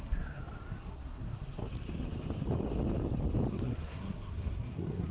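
Wind buffeting the microphone over the low running of a motorcycle or scooter on the move, growing a little louder about halfway through.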